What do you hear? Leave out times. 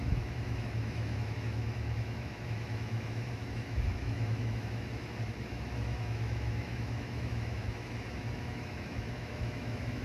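Steady room noise: a constant low hum under an even hiss, with no other distinct sound.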